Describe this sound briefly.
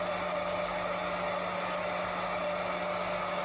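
A hair dryer running steadily without a break: an even blowing rush over a constant low hum.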